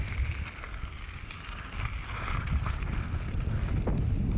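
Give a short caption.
Wind rushing over the camera's microphone during a fast mountain bike descent, with the tyres crunching and rattling over loose gravel.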